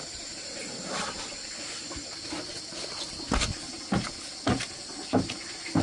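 Five sharp knocks, a little under two a second, starting about halfway through, over a steady high-pitched drone.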